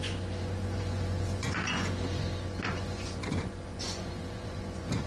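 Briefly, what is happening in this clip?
A few separate light clicks and clinks of small metal hand tools being picked up and put down on a workbench, over a steady low hum.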